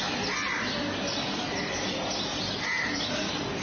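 Crows cawing, two harsh calls about half a second in and just before three seconds, over a steady background noise.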